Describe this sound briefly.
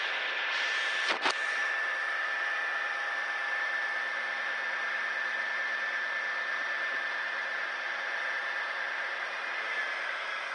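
Dump truck's diesel engine running with a steady high whine as the hydraulic hoist raises the bed to tip gravel.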